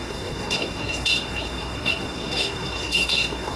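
A spoon scraping and clinking against a glass measuring cup as a thick vinegar and sugar mix is poured out into a pot of onions. It is a run of short, ringing clinks, starting about half a second in.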